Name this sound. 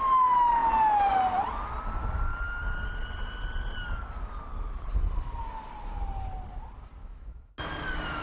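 siren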